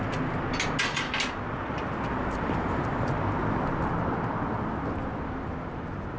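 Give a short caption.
Steady hum of distant city traffic, with sharp metallic clicks and clinks from a wrought-iron gate being swung open and latched shut.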